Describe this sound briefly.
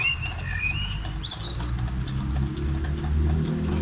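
Steady rain hiss with scattered drips, over which a small bird chirps in two short bursts.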